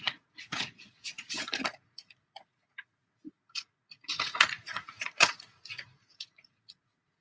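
Paper envelopes rustling and crinkling as they are picked up and handled, with small taps and clicks, in two spells: near the start and again past the middle.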